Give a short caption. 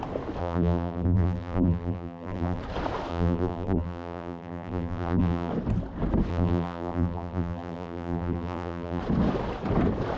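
Kayak paddles dipping and pulling through seawater.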